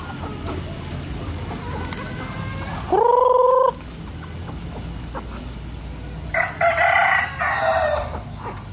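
Free-range native chickens calling: a loud, clear call that rises in pitch about three and a half seconds in, then a rooster crowing for nearly two seconds past the middle, with soft clucking between.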